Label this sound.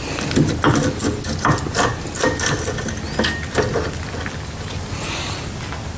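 brake caliper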